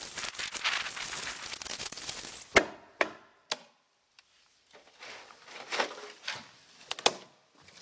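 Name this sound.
hammering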